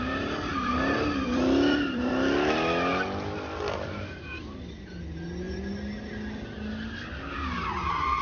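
A car's engine revving hard in a burnout, its pitch climbing and dipping, with its tires squealing and skidding as it spins donuts.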